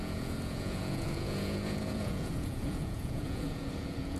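Honda CBR150R's single-cylinder engine through its stock exhaust, riding along and pulling up in pitch about a second in, then easing back after two seconds. Wind rumble on the microphone runs underneath.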